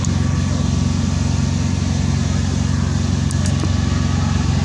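A steady low mechanical hum, like a running motor, with a few brief high chirps about a quarter second in and again about three and a half seconds in.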